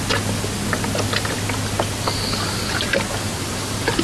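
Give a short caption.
Water sloshing and splashing as a plastic gold pan is dipped and tilted in a tub of water, washing the lighter sand out over its riffles. Scattered small splashes and clicks sound over a steady hiss.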